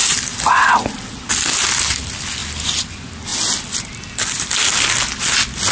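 Bubble wrap rustling and crinkling as hands handle and pull apart a bubble-wrapped package, in a string of short, irregular bursts.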